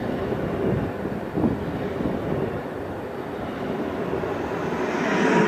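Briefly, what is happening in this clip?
PKP InterCity electric multiple unit passing close by: a steady rumble of wheels on the rails.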